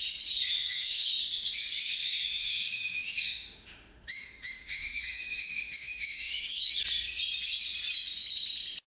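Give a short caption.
Many caged small parrots chirping and chattering at once in a dense, high-pitched chorus.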